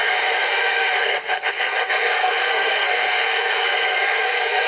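Open-squelch hiss from an Alba CBH2 UK FM CB handheld's speaker, its squelch turned fully down with no station on the channel as it is stepped through the channels. The hiss is steady and dips briefly several times about one and a half seconds in.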